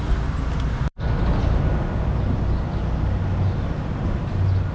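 Low, steady vehicle rumble with a brief dropout to silence about a second in.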